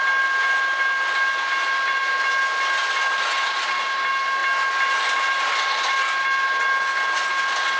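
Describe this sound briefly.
Steel-wheeled coal hopper cars of a unit coal train rolling past close by: a steady rush of wheel-on-rail noise, with a steady high ringing tone held over it.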